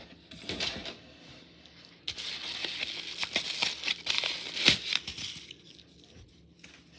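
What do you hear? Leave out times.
A padded paper bubble mailer being ripped open.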